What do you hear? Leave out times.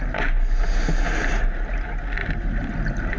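A motor's steady whine heard underwater.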